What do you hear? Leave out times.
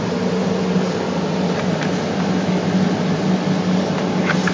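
Steady low machine hum, like a room fan or air conditioner.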